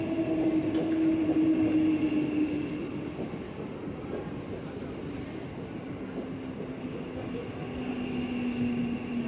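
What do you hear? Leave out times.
Mumbai suburban electric local train running alongside a platform, its wheels rumbling on the rails with a steady motor whine that slides slightly lower in pitch.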